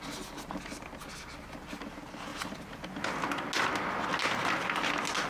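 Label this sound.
plastic bag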